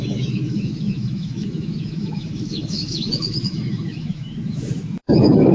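Small birds chirping in short trilled phrases, loudest a little past the middle, over a steady low background rumble. Near the end the sound drops out for an instant and a louder, steady rushing noise takes over.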